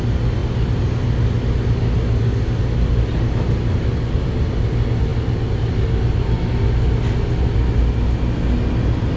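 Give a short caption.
Osaka Metro 22 series subway car running, heard from inside the car: a steady heavy low rumble of wheels on rail.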